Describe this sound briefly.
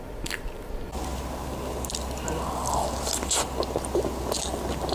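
Close-miked chewing and biting of soft mille crêpe cake, with many small wet mouth clicks.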